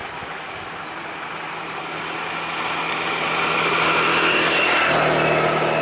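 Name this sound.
vehicle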